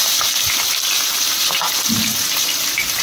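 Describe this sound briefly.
Whole spices, ginger and green chillies sizzling and crackling in hot oil in a kadhai as a spatula stirs them.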